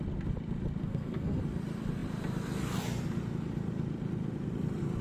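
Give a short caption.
Suzuki X4 motorcycle engine running under way on a test ride, its note rising and falling a few times as the throttle changes.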